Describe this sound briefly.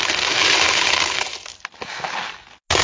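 Small crystal chips and tumbled gemstones poured into a plastic bin.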